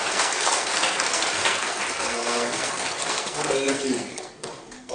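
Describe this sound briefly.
Audience applauding in a hall.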